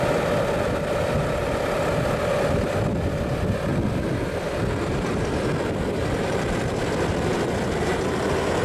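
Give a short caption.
New Holland tractor's diesel engine running steadily while the tractor stands still.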